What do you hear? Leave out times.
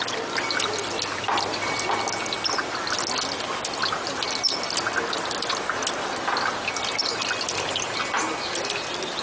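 Water from a small submersible-pump bubbler fountain trickling and splashing over river stones.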